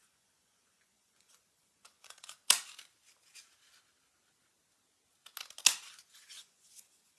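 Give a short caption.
Craft leaf punch snapping through watercolor paper.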